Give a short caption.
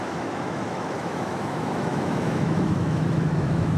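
Busy street traffic: motorbikes, cars and a tuk-tuk driving past with a steady engine and tyre noise.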